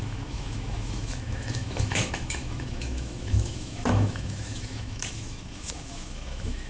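A few sharp clicks and taps from hands handling small pieces of paper and pressing them onto a sheet of drawing paper. The loudest come about two and four seconds in.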